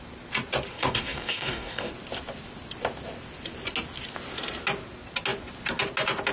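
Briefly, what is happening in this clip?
Screwdriver tightening a motherboard's mounting screws into the case standoffs: irregular small metallic clicks and ticks as the screws are snugged down a little at a time.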